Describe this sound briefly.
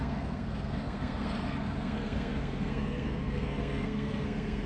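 Police helicopter circling overhead.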